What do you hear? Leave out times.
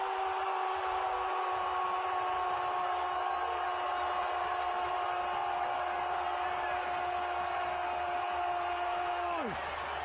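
Radio football commentator's drawn-out goal cry.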